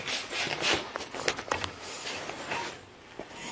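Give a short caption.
Hands handling a metal printer carriage on its linear rail, making irregular light clicks and scrapes.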